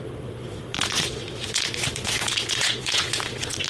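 A small sealed white blind-bag packet crinkling in the hands as it is twisted and tugged at its tear notch, a rapid irregular crackle starting about a second in; the packet is hard to tear open.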